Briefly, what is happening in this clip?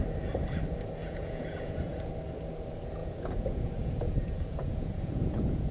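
Boat motor running steadily with a constant multi-tone hum, over a low rumble that swells a few times.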